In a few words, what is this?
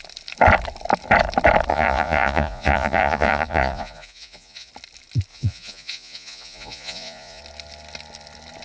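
water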